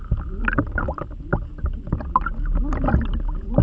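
Underwater water noise with irregular knocks and clicks, heard through a submerged camera as lures are pulled past it.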